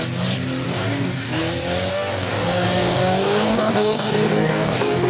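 Several stock-car engines revving hard at once, their pitches rising and falling as the cars race on a dirt track; the engine noise grows louder about two seconds in.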